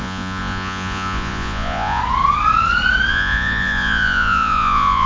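A siren sounding one slow wail that starts about one and a half seconds in, its pitch rising for about two seconds and then falling away over the next two. A steady low hum runs underneath.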